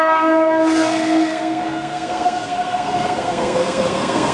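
Horn of a Keihan 9000 series semi-express train sounding a steady tone that cuts off about half a second in. The train then runs alongside the platform with wheel noise and a whine that rises slowly in pitch.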